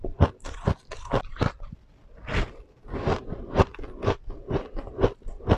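Close-miked chewing of a mouthful of purple-coloured powdery shaved ice: a quick, irregular run of sharp crunches, several a second, with a brief lull a little over one and a half seconds in.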